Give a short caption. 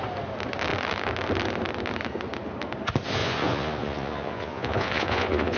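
Aerial firework shells going off.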